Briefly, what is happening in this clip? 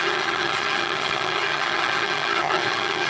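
A few light clicks.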